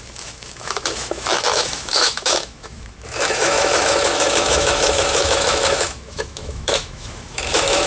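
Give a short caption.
Michelle Super Zigzag household sewing machine (Chinese-made) stitching a zigzag seam at an even, modest speed.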